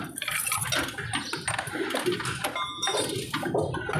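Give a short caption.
Hand ratchet with a socket on a long extension working a mounting bolt on a truck chassis: irregular metallic clicks and clinks of the tools.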